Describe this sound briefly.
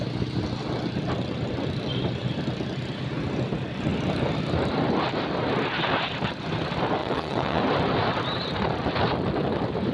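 Small motorcycle on the move: its engine runs steadily under load, buried in rushing wind and road noise on the handlebar-mounted microphone.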